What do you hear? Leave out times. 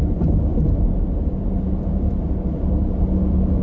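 Inside the cabin of a Porsche Taycan Turbo electric car at highway speed.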